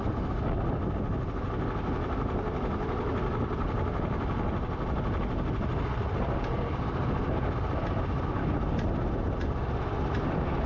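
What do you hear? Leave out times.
A motorcycle ridden at a steady pace, with wind rushing over the helmet- or bike-mounted action camera's microphone and the engine and tyre noise blended into a constant rumble.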